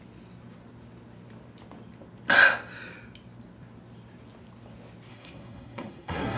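A man lets out one short, sharp sob about two and a half seconds in, over a low steady room hum. Near the end, outdoor street ambience cuts in.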